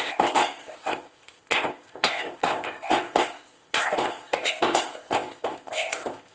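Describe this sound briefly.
Metal ladle scraping and knocking against a kadai as thick chicken curry is stirred, in quick irregular strokes.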